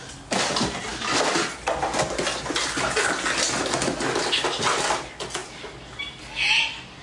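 Clattering and rattling of a plastic first-aid box, its clear lid and contents being handled, with many quick knocks for several seconds, then a short hissing sound near the end.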